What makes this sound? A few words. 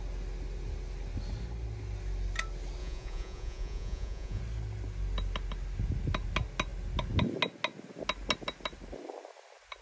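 hammer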